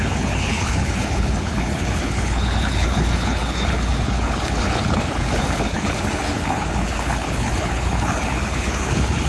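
Heavy truck's diesel engine running with a steady low rumble as the loaded livestock truck moves along the road, with road traffic around it.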